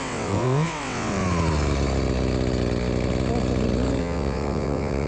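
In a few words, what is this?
chainsaw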